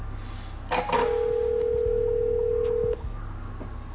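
Telephone ringback tone of an outgoing call waiting to be answered: a click, then one steady ring of about two seconds that stops cleanly.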